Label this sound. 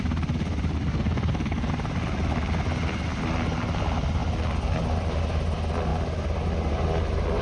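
helicopter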